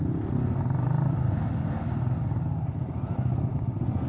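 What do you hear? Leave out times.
Small single-cylinder sport motorcycle engines, a Honda CB190R and a Yamaha R15, accelerating hard through the gears in a street drag race.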